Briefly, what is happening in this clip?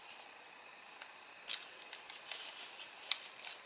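A sheet of origami paper being handled and creased by fingers, making faint, crisp crinkling and rustling.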